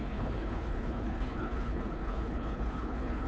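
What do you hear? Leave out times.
Fendt tractor engine running steadily, heard from inside the cab.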